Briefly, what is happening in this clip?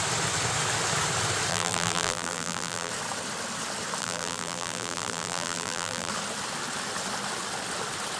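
A small mountain stream rushing and splashing over rocks in a little cascade.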